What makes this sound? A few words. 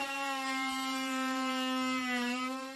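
multi-tool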